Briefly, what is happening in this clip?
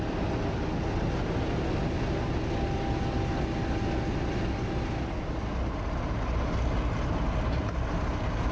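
Class 50 diesel-electric locomotive's English Electric 16-cylinder engine running loud and steady as the locomotive moves slowly along the platform.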